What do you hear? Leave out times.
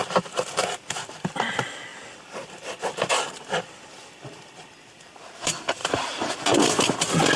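Rustling, scraping and light knocks of food and packaging being handled and set down.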